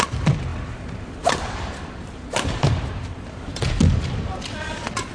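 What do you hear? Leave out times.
Badminton rally.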